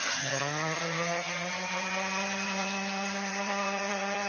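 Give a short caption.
Porter-Cable random orbital sander starting up on a wooden board.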